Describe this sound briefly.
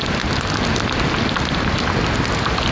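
Wood fire crackling with many small sharp pops, over a steady sizzle of spinach and bacon frying in a small skillet set in the flames.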